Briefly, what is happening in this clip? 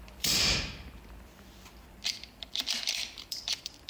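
Glock Gen 5 pistol firing through a suppressor.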